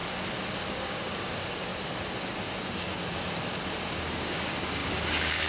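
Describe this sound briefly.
Road traffic noise with a low engine drone.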